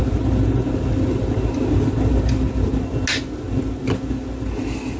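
Plastic retaining clips of an LG Viper phone's inner frame snapping loose as a plastic pry tool levers it off: one sharp click about three seconds in, then a smaller one a moment later, over a steady low hum.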